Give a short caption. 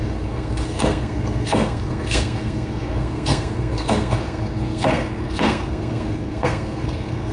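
Butter sauce bubbling around shrimp in a hot wok, giving irregular sharp pops and ticks of varying loudness.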